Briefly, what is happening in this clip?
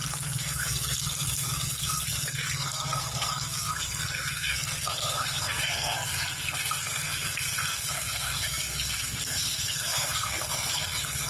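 Water running steadily from a hose and splashing onto the rock and soil of a rock-planted bonsai, with a low steady hum underneath.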